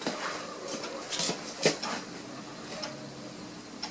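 A few light clicks and knocks, the sharpest a little under two seconds in, with fainter ticks later over a faint steady hum.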